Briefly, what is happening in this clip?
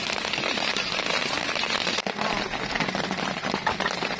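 Steady rain falling, with many sharp individual drop hits standing out against the hiss of the downpour.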